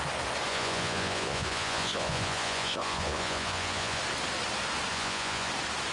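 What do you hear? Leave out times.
Steady outdoor background noise, an even hiss with some low wind rumble on the microphone.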